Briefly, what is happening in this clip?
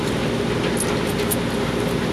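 Car ferry's engines running with a steady low drone and hum as the ship moves away from the berth.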